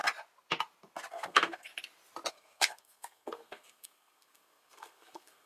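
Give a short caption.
Makeup products being handled and sorted by hand: glass dropper bottles, plastic tubes and compacts picked up, set down on a tabletop and dropped into a box. Irregular clicks and taps with short rattling clatters.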